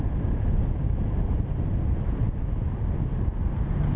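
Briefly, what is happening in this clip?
Wind buffeting the microphone of a camera on a bicycle coasting fast downhill.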